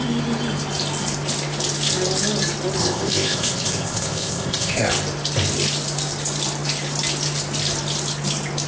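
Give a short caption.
Chicken biryani gravy boiling in an aluminium pot on a stove: a steady bubbling hiss with irregular louder sputters.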